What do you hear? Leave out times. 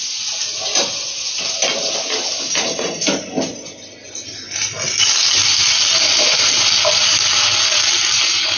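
Chopped garlic sizzling in hot mustard oil in a non-stick frying pan, stirred with a wooden spatula that gives occasional light scrapes and taps.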